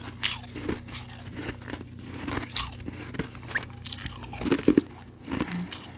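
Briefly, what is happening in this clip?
Close-miked crunching and chewing of ice in the mouth: many irregular crisp bites and crunches of powdery and refrozen ice.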